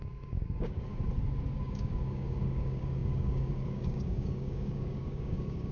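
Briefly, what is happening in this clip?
Car cabin road noise at highway speed.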